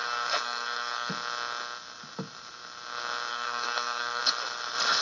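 AM band of a 1993 GE 7-4612B clock radio tuned between stations: a steady buzzing hum of several held tones over hiss from its small speaker, with a few soft knocks.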